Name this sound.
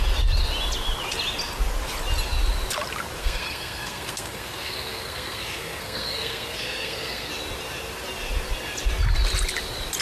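fish splash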